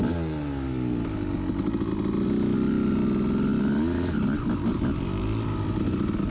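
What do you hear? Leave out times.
Yamaha YZ250 single-cylinder two-stroke dirt bike engine running under load on a trail, its revs rising and falling again and again.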